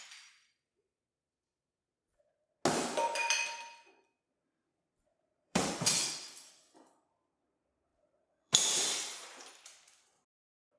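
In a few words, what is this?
glass beaker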